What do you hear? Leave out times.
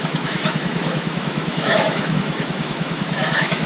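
A steady low hum with a fast flutter.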